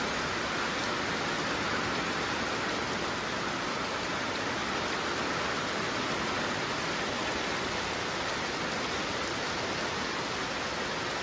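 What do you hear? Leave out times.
Heavy rain pouring steadily onto trees, leaves and bare ground: a dense, even hiss that does not let up.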